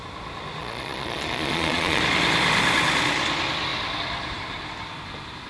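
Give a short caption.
A city bus driving past.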